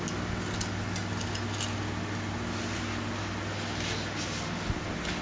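Scattered light metallic clinks as a pocket watch and its chain are handled, over a steady low hum.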